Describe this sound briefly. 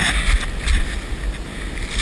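Footsteps and rustling through dry fallen leaves as the wearer of a body-mounted camera moves.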